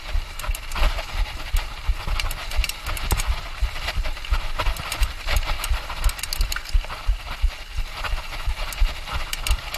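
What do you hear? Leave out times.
Mountain bike ridden fast over rough trail: constant irregular rattling and knocking of the bike over bumps, over a choppy low rumble.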